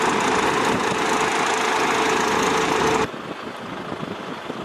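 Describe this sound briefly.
Heavy diesel dump trucks running.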